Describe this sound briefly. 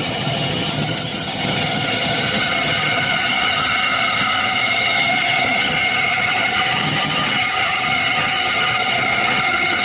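Bandsaw running with its blade cutting through a thick block of hardwood, a steady whine of saw and cut.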